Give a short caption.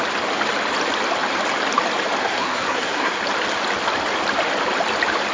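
Small woodland brook babbling over a shallow rock ledge: a steady rush of running water.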